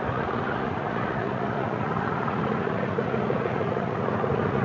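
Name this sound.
diesel locomotive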